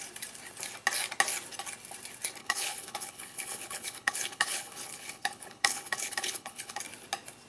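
Acrylic paint being mixed on a palette: a run of faint, irregular scraping and tapping strokes.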